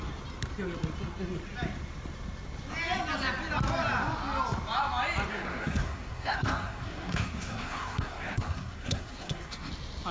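Soccer ball being kicked on indoor artificial turf: a run of sharp thuds, the first and loudest about four seconds in, then several more over the next five seconds, with players calling out from about three seconds in.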